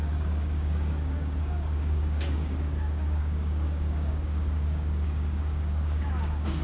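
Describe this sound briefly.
Diesel engine of a medium bus running at low speed with a steady low hum as it creeps over a ferry's steel loading ramp, with scattered clanks.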